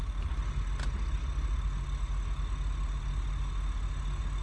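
Motor yacht's engine running at idle with a steady low hum while the boat is eased back into its slip, with one faint tick about half a second in.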